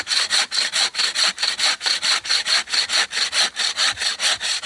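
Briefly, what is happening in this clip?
Wooden bucksaw cutting through a branch in quick, even strokes: two long runs of sawing with a short pause and a single knock between them.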